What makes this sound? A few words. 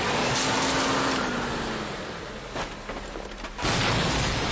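explosion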